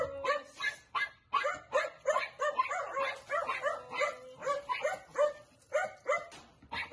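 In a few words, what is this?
dog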